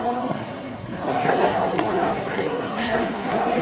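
A dog's thin, high whine in the first second, then a woman's voice talking softly to the dog, with two sharp clicks about a second apart.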